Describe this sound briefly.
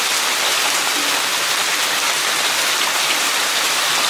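Steady rain falling, an even patter with occasional heavier drops landing as soft taps.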